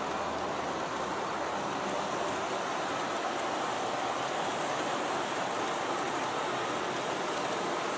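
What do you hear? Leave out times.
G scale model freight train of many cars rolling along garden-railway track: a steady rattling rush of metal wheels on rail.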